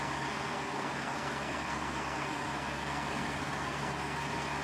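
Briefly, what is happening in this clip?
Heavy diesel truck engine running steadily.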